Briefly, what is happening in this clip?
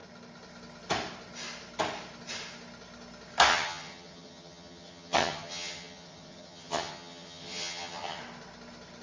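Sharp slaps and thumps, about a dozen at irregular intervals, each with a short room echo. They come from a barefoot White Crane kung fu practitioner's sudden strikes and steps during a Sanchin form.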